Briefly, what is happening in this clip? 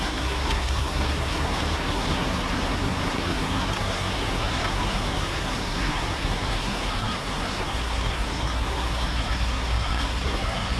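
Rain shower falling steadily, an even hiss with a low rumble underneath.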